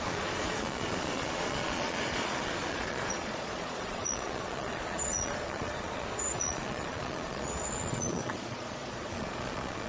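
Road traffic and driving noise from a moving car in city traffic, swelling about one and a half seconds in as a louder vehicle passes, with faint high squeals in the middle.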